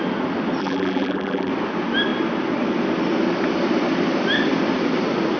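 Steady hum of city road traffic, with three short, slightly rising chirps about two seconds apart.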